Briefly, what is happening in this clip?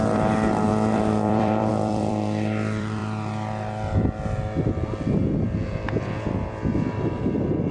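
26cc petrol engine of a Seagull Edge 540 radio-control model aeroplane running at high throttle through take-off and climb-out. Its pitch rises and falls as the plane flies away.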